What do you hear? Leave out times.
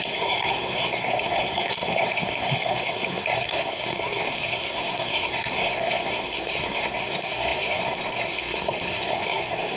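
Muffled underwater sound heard through a submerged camera.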